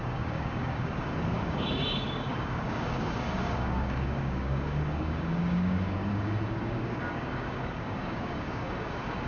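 Steady road traffic: a continuous rumble of passing motor vehicles, with one engine note rising near the middle and a short high tone about two seconds in.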